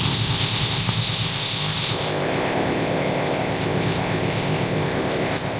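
Floodwater rushing: a steady, loud rush of moving water, with a low steady hum beneath it. The sound changes character about two seconds in.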